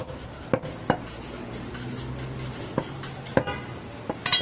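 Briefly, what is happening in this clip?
Heavy butcher's knife chopping goat meat on a wooden stump chopping block, about five sharp chops at uneven spacing.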